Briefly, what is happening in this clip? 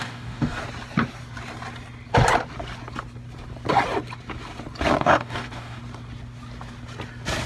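A person moving about and handling a bag in a cramped storage space: scattered knocks and clicks.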